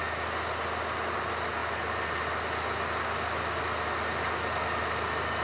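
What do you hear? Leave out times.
Same Diamond 265 tractor's diesel engine running steadily under load, driving a Maschio Gabbiano rotary power harrow through the soil.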